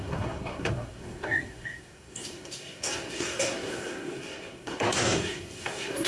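A door being opened amid shuffling movement: rustling and scattered knocks, with one loud bang a little past halfway.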